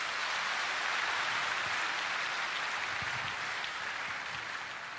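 Audience applauding, strongest in the first couple of seconds and gradually dying away near the end.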